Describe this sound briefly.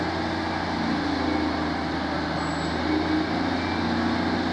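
Class 153 single-car diesel multiple unit's Cummins engine running under power as the train moves off.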